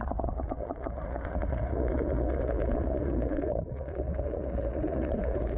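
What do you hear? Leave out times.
Muffled underwater water noise picked up by a submerged camera: a steady low rush with gurgling.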